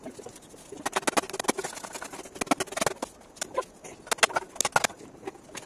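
Sharp knocks and taps of a blade striking green bamboo poles as they are cut and split, coming in several quick clusters.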